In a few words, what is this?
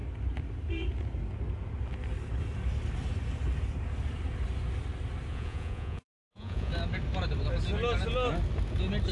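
vehicle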